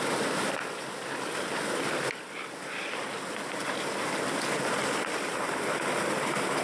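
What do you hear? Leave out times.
Stream water running under the ice and through an open hole in it, a steady rushing.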